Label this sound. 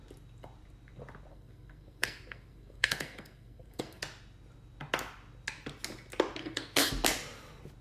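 plastic bottle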